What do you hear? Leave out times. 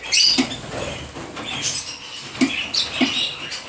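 A flock of lovebirds chattering: a dense stream of overlapping shrill chirps and squeaks, with louder bursts here and there.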